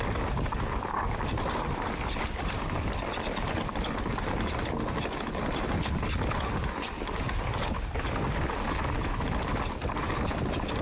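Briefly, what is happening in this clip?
Wind rushing over the microphone on a moving mountain bike, over a steady low rumble from the tyres on the trail, with many small rattles and knocks from the bike.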